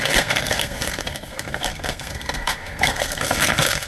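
Bubble wrap and plastic bag crinkling as they are pulled open and unwrapped by hand, with a couple of sharper crackles, one soon after the start and one a little past halfway.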